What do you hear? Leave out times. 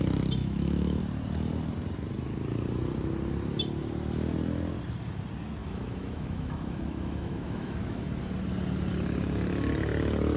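An engine running steadily nearby, a loud low rumble.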